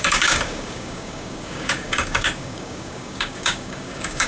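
Typing on a computer keyboard: short runs of keystroke clicks with brief pauses between them.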